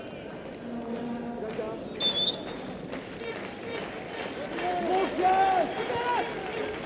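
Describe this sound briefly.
Football stadium crowd noise of fans chanting and shouting.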